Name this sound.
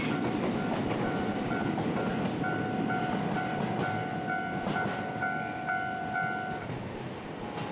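freight train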